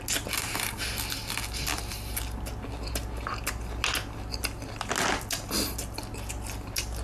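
A person chewing food close to the microphone: a run of short mouth clicks and smacks, with two louder, longer noises about three and a half and four and a half seconds in.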